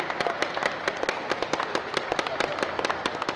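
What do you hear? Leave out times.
A small group applauding.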